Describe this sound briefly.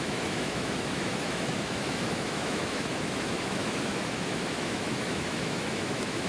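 Loud, steady rush of a river in flood: fast brown floodwater churning through a bridge arch and spilling over a wall.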